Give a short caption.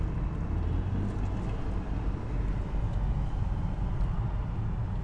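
Vehicle engines running at low speed with a steady low rumble and road noise, as vehicles circle slowly at parking-lot pace.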